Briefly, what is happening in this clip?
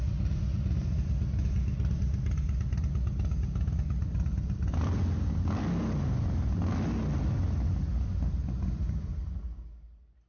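2007 Harley-Davidson CVO Softail Springer's 110 cubic inch Screaming Eagle V-twin running steadily at idle through an aftermarket Rinehart exhaust.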